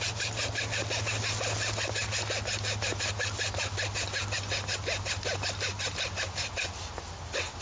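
Quick, even back-and-forth strokes of a fine-toothed (18 tpi) hacksaw blade sawing through wood, about four to five strokes a second. The strokes pause briefly near the end, then start again, over a steady low hum.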